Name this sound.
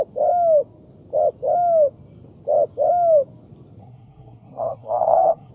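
spotted dove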